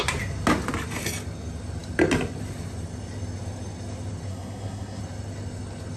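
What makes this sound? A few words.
spatula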